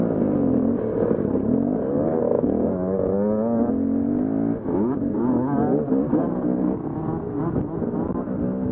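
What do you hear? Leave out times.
KTM dirt bike engine, heard from on the bike, revving up and down as it is ridden, its pitch rising and falling over and over with the throttle.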